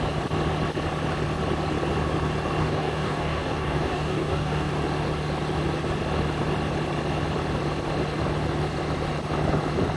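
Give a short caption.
A vehicle's engine running steadily at a low, even speed, its note drifting slightly in pitch, over a constant background rush.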